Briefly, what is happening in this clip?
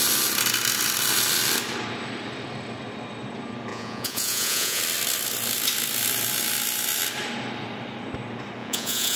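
Robotic MIG welding arc crackling on steel in seven separate welds.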